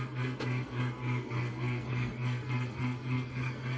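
Rail speeder running: a steady low mechanical hum that swells and fades about three times a second.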